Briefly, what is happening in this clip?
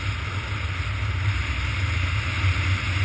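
Steady wind rushing over a helmet camera's microphone under a descending Crossfire2 ram-air canopy.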